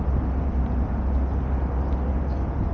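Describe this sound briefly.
Wind blowing over the microphone, a steady low rumble.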